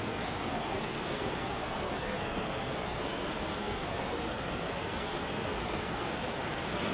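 Heavy typhoon rain pouring steadily onto flooded paving and standing water, a dense even hiss with no break.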